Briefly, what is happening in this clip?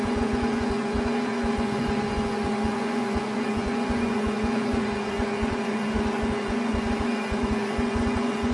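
Tractor engine running at a steady speed with a constant hum while its hydraulics fold the planter's wings. Irregular low rumbles run underneath.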